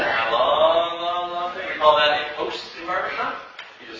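Men's voices from a barbershop quartet, intoning held notes between shorter voiced phrases, dying away near the end.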